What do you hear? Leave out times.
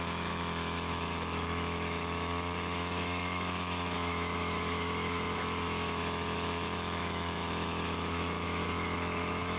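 The small engine of a KOSHIN EP-10P engine power sprayer running at a steady speed while spraying.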